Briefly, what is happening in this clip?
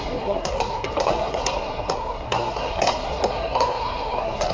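Pickleball paddles popping against plastic balls, irregular sharp hits from many courts at once over a steady din of voices in a large hall.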